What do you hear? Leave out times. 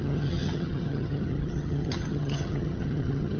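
Steady low rumble heard inside the cabin of a Boeing 787-9 airliner rolling along the runway after landing, engine noise and wheel rumble together, with a few faint clicks.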